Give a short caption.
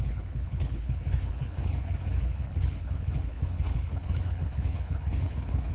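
Buell Cyclone's 1200cc Harley-Davidson V-twin, fitted with a Buell race exhaust and a Mikuni HSR42 flatslide carburettor, idling steadily.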